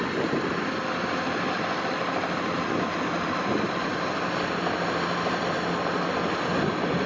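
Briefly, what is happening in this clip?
Kubota DC-105X rice combine harvester's diesel engine and threshing machinery running steadily as it works through the field.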